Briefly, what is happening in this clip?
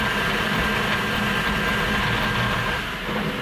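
Elegoo Centauri Carbon CoreXY 3D printer running a print: a steady fan whir with the whine of the stepper motors, changing in pitch as the print head moves.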